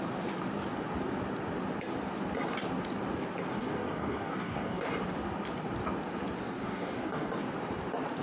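Rice and fish curry being eaten by hand from a metal plate: fingers, a ring and bangles knock and clink against the plate in scattered sharp clicks, the loudest about halfway through, over a steady background hiss.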